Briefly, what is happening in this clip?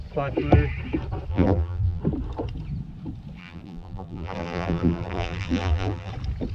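Knocks, rumble and water sounds from a fishing kayak while an angler fights a hooked alligator gar, with shouted exclamations. The sound starts suddenly and loud, with several louder noisy outbursts later on.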